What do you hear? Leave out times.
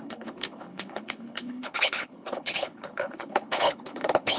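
Irregular sharp knocks and clatters of workshop handling.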